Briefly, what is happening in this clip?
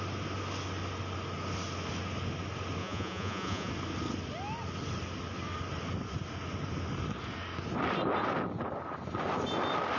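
Motorcycle running steadily at cruising speed with a constant low hum and road noise.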